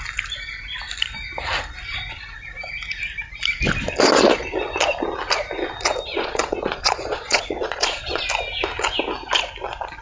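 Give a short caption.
Close-up chewing and wet mouth sounds of a man eating idli and vada by hand.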